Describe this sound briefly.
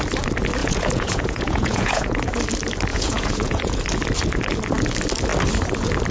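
Water bubbling and gurgling, with a dense run of small pops and crackles and an occasional louder gurgle.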